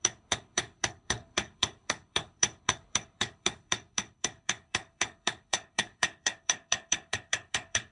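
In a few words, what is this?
hammer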